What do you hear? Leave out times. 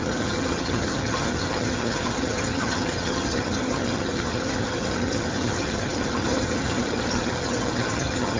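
Aquarium filter running: a steady trickle of water with a constant hum.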